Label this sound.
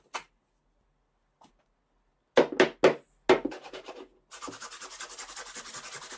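paper bag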